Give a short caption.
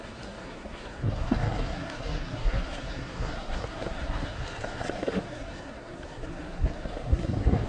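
Wind buffeting the microphone in uneven low gusts.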